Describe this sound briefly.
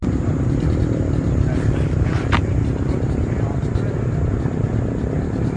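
Outdoor ambience.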